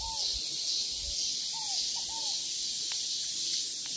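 A steady high-pitched insect chorus pulsing about three times a second, with a few short arched bird calls in pairs near the start and about two seconds in.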